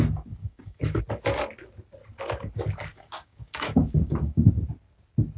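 Kittens playing chase and pounce on a carpeted floor and cat tree: irregular soft thumps and scuffles of running and landing paws, with a few sharper clicks. The activity dies down about five seconds in.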